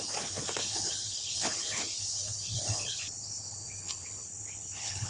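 Steady high-pitched chorus of rainforest insects, one part of which stops a little past halfway, with a few sharp clicks.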